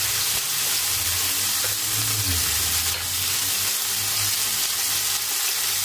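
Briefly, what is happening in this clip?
Food frying in a pan, a steady sizzle.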